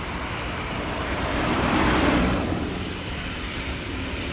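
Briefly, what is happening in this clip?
JR Freight EH200 'Blue Thunder' twin-section electric locomotive pulling away with a freight train at low speed. The locomotive and wheels on the rails grow steadily louder as it approaches.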